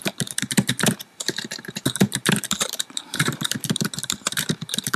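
Typing on a computer keyboard: quick, irregular keystroke clicks, with a couple of short pauses.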